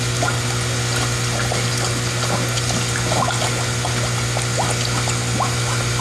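Koi slurping and smacking their mouths at the water's surface, many short irregular pops and gulps, over a steady low hum.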